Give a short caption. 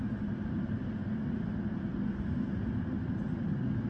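Steady hum and rumble inside a JR Central 313 series electric train, heard from just behind the cab, holding even throughout with no rising or falling motor whine.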